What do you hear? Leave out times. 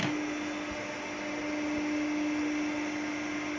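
Roller machine running: a steady hum that pulses in a regular beat at times.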